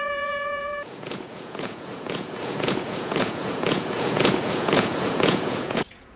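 A held trumpet note ends about a second in, followed by the steady footfalls of a marching column of sailors on a paved road, growing louder as they approach.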